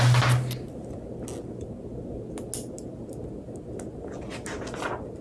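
A short noisy rustle with a low hum that stops under a second in, then quiet room tone with a few faint clicks and light scratches.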